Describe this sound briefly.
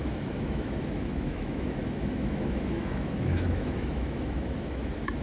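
Steady low rumble and hiss of background noise.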